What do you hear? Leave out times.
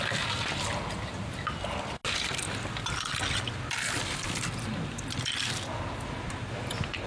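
A metal spoon stirring and scraping in a stainless steel bowl of iced dessert, with ice clinking against the metal and glass in irregular bursts.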